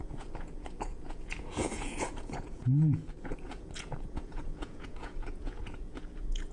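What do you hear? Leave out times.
Close-miked eating: chewing and biting on spoonfuls of Korean beef rice soup and kimchi, with rapid wet mouth clicks and several louder crunching bites.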